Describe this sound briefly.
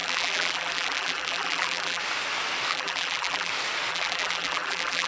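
Studio audience applauding after the orchestra's final chord.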